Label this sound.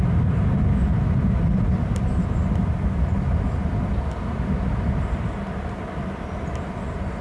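wind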